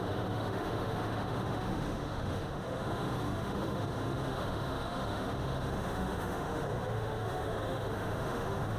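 Mercedes-Benz OF-1519 city bus's front-mounted diesel engine running steadily as the bus drives along, heard from inside the cabin together with road noise.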